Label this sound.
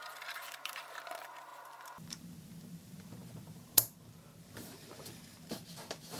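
tool handling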